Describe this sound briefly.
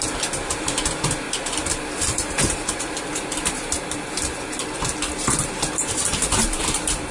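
Dogs' claws clicking and scrabbling on a hard tiled floor as puppies move about.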